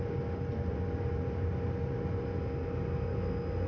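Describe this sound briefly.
Drilling rig floor machinery running steadily during casing running.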